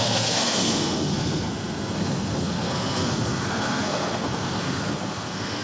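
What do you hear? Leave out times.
Double-stack intermodal container well cars rolling past close by.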